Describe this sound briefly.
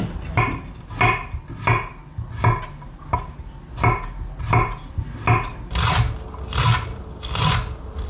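A chef's knife chopping an onion on an end-grain wooden cutting board.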